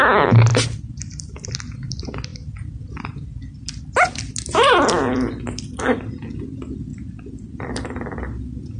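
Six-day-old Labrador puppy crying: a loud squeal that falls steeply in pitch at the start, then a softer falling cry about four and a half seconds in, with small clicks and rustling between.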